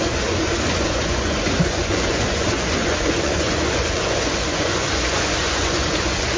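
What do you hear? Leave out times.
Tubewell discharge: a thick jet of water gushing from the outlet pipe into a concrete tank, with the steady drone of the pump running underneath.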